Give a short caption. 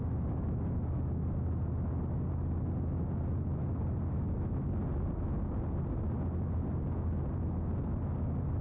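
Motorcycle engine running at a steady cruising speed, with wind rushing over the bike-mounted camera's microphone. The sound is loud and unchanging, with a steady low hum under a dense rush.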